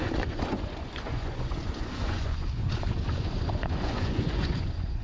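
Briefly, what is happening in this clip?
Mountain bike riding down a dry dirt forest trail: knobby tyres rolling and the bike rattling and knocking over bumps and roots, with wind rushing over the microphone.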